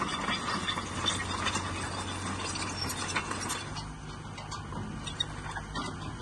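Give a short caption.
Hyundai Robex 140LC-9A crawler excavator's diesel engine running steadily.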